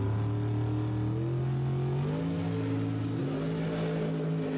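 Drag racing car's engine at full throttle accelerating down the strip, its note climbing in steps about two and three and a half seconds in.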